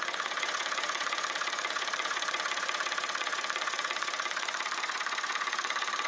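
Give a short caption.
Old farm tractor engine idling steadily, freshly restarted after sitting about a month.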